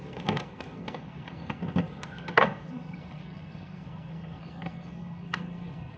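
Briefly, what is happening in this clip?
Scattered clicks and light knocks of hands fitting ribbon-cable connectors and plastic parts inside an open Pa50 keyboard.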